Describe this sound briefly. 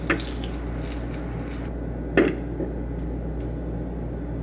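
Hard-boiled eggs being cracked and peeled: the shells are tapped sharply against the countertop.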